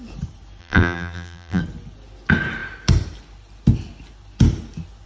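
Stone pestle pounding in a stone mortar: about seven sharp knocks, roughly one every three-quarters of a second, some with a short ring.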